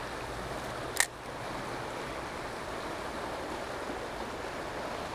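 Shallow river water running steadily over riffles, with a single sharp click about a second in.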